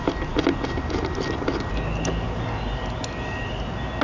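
A few sharp metal clicks and taps as a screwdriver, terminal screw and the ring lug of the inverter's negative cable are worked onto the negative terminal of a 12 V LiFePO4 battery: a couple about half a second in and a quick cluster near the end.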